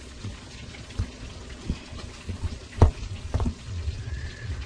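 Chicken frying in hot oil in a pan, a steady sizzle with crackles. About three seconds in comes a sharp knock, the loudest sound, with a lighter one about half a second later.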